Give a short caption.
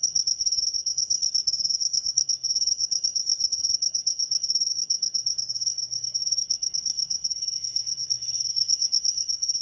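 Cricket chirping in a steady, high, unbroken trill of fast pulses.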